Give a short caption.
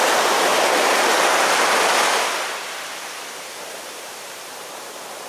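Ocean surf.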